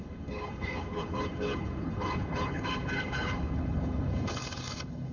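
Arc welding on the cracked rear twist beam of a Tata Vista, its arc crackling and hissing loudest in a short burst near the end. A vehicle horn sounds twice in the first half, each blast about a second long, over a low traffic rumble.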